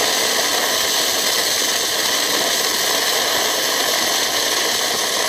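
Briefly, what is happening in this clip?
Arc of a Seibi EG-M100 100 V inverter flux-cored (non-gas) semi-automatic welder, steadily sizzling and hissing as it runs a bead on 1 mm thin steel plate.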